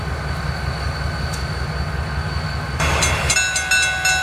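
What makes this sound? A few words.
train horn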